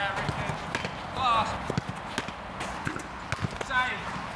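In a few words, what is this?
football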